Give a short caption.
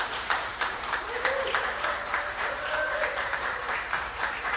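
A congregation applauding, with many hands clapping; it starts suddenly and keeps up steadily.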